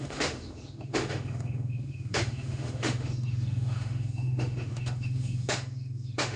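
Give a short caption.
Cut, wilting herb leaves and stems rustling and crackling as hands stir and turn them on a woven plastic mat.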